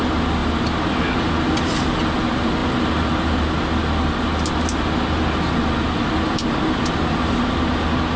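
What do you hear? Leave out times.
Steady flight-deck noise of a Boeing 737-800 in flight: a loud, even rush with a low hum underneath.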